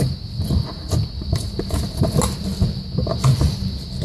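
Glitter slime made with borax and glue being pressed and poked with fingers, giving faint, irregular small clicks and pops.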